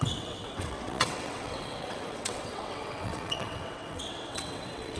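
Badminton rally: racquets strike the shuttlecock with sharp cracks about once a second, the loudest about a second in. Shoes squeak briefly on the wooden court floor between shots, and the hall echoes.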